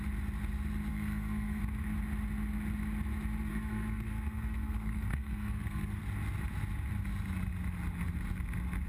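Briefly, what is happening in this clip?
ATV engine running under way on a gravel trail.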